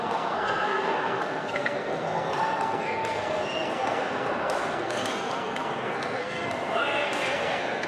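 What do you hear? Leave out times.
Busy badminton hall: chatter of many players' voices, with frequent sharp, irregular racket hits on shuttlecocks from the courts around, all echoing in the large hall.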